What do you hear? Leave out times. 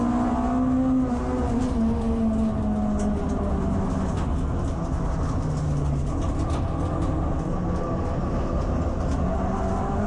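Classic rallycross car's engine at racing revs, heard from inside the stripped cabin over a heavy constant rumble.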